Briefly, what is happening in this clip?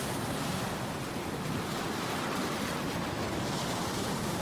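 Sea waves breaking and washing over shoreline rocks.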